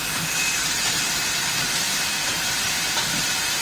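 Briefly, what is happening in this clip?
Steady machinery din of a coconut milk bottling line running: an even hiss with a few constant whining tones from motors, fans and conveyors, and occasional faint clicks.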